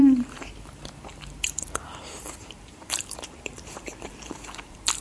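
A person eating wok noodles with chicken: wet chewing, lip smacks and small mouth clicks, with noodles sucked in through the lips. It opens with the tail of a short hummed "mmm".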